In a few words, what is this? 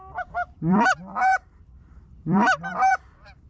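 goose call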